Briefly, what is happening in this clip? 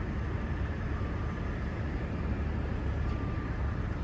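Steady low rumble of diesel truck engines idling.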